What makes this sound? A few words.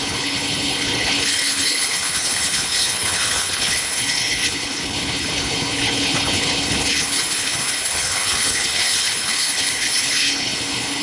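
spindle moulder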